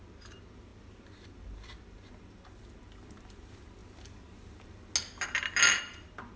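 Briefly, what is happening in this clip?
Cookware and utensils clinking as a pot of broth is seasoned from a glass dish and stirred with a ladle.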